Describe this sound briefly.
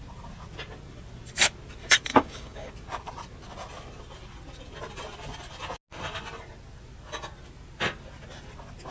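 Paper being handled and pressed down over a metal flange: a few short, scratchy rustles and crinkles.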